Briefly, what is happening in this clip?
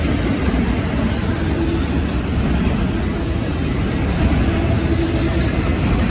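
Cars of a long Norfolk Southern intermodal freight train rolling slowly past: a steady rumble of steel wheels on the rails.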